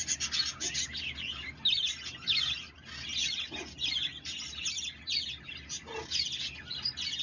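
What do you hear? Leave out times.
Several green-cheeked conures chattering: a constant stream of short, high chirps and squawks overlapping one another.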